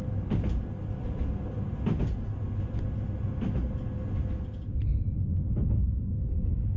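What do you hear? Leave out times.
Newag Impuls 2 electric multiple unit running at speed, heard from inside the passenger car: a steady low rumble with a faint steady hum, and frequent sharp clicks and knocks from the wheels on the track.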